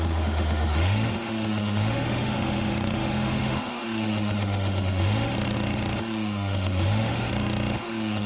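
Lancaster 655 chainsaw's two-stroke engine running on the bench. The throttle is opened and eased off again and again, so the engine speed steps up and falls back three times.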